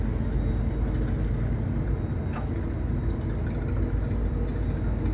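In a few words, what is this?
boat engine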